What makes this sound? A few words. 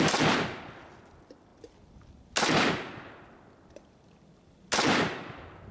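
rifle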